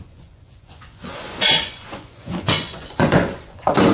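Plastic door sill trim plate of a 2007 Chevy Silverado being pulled up off the cab threshold: a few short scrapes and clicks, then a sharp snap about four seconds in as its retaining clips let go.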